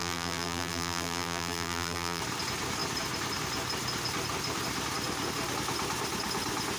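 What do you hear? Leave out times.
Paddy threshing machine running steadily, driven by its small diesel engine, while bundles of rice stalks are fed into the threshing drum. A faint steady high whine sits above the machine noise.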